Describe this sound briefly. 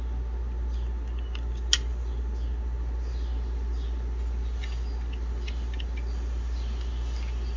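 A steady low background rumble, with light clicks and taps as the opened mouse's plastic shell and circuit board are handled.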